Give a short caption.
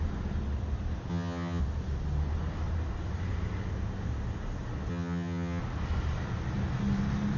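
A vehicle engine running steadily with a low rumble.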